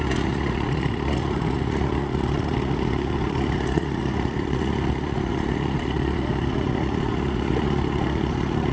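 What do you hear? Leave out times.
Riding lawn mower engines running hard, a loud steady engine din without letup.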